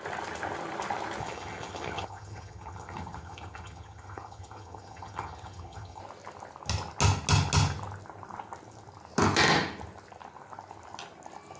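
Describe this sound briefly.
Fish pulusu, a tamarind fish curry, simmering and bubbling in a pan.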